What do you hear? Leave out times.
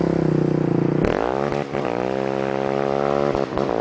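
Modified Yamaha Raptor 700R ATV's single-cylinder four-stroke engine revving hard as the quad accelerates away. The pitch climbs in each gear.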